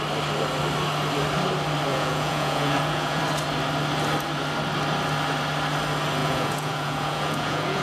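Steady whirring hum of a model Liebherr R 960 SME crawler excavator's electric hydraulic pump running as the arm and bucket work, with a few faint ticks.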